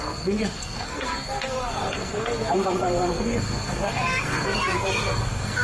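Crickets trilling in a steady high note through the night air, under faint voices and a few light clicks.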